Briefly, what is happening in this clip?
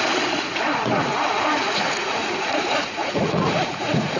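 Small electric RC speedboat's motor whining steadily as the boat runs at speed across the water.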